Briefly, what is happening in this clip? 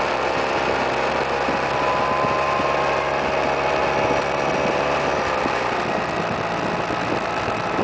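Suzuki Burgman 650 maxi-scooter's parallel-twin engine pulling away.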